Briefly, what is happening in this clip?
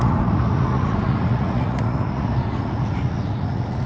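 A road vehicle passing by.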